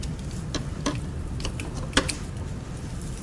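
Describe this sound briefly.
Scattered small clicks and taps of a screwdriver and fingers working inside an old cassette boombox's tape deck, prising out a cassette whose tape the machine has chewed up. A low steady hum sits under the clicks.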